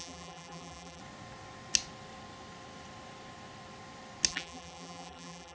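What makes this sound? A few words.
craft knife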